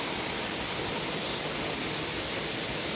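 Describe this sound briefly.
Waterfall pouring over a rock face into a rock pool: a steady, unbroken rush of falling water.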